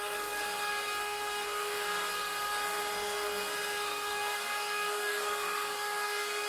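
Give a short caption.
CNC router spindle whining steadily as an end mill cuts 6061 aluminium.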